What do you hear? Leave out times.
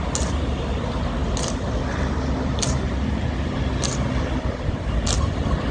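Honor guards' slow, measured marching steps.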